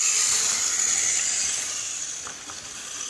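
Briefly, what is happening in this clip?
A 1:10 radio-controlled car's brushless electric motor and shaft-driven four-wheel-drive gearing whine high. The pitch rises and falls with the throttle, and the sound swells and fades as the car drives toward and away.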